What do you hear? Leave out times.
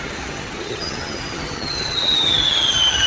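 A firework whistle from the projection-mapping show's soundtrack over loudspeakers.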